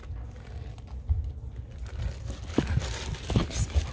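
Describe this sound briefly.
Phone microphone handling noise: rustling and rubbing with irregular soft low bumps as the phone is moved about in the hand.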